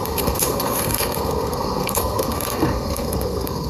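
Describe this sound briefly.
A small twig fire crackling.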